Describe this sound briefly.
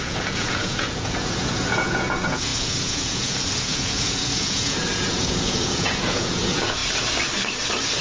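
Green peas and tomato pieces sizzling in hot oil in an aluminium frying pan on a gas burner, with a metal utensil stirring the pan and clicking against it.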